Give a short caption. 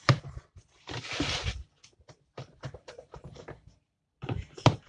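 Irregular clicks, taps and knocks of a long screwdriver working against the plastic motor base of a blender while its screws are undone.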